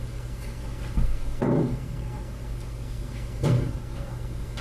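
Thin aluminum canopy track being bent and handled by gloved hands against the aluminum airframe: a loud clunk about one and a half seconds in and a lighter one near four seconds, over a steady low hum.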